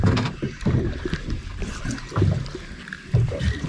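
Small waves lapping and slapping irregularly against the hull of a small boat.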